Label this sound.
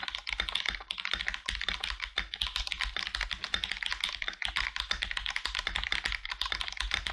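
mechanical keyboard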